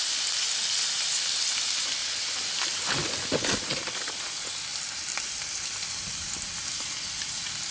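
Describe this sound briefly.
Meat sizzling on a hot grill plate, a steady crackling hiss.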